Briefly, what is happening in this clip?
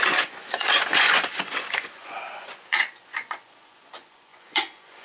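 Hand tools and metal parts clinking and clattering against an old McCulloch 250 chainsaw as it is worked on by hand. The sharp clicks and rattles come in bursts through the first two-thirds.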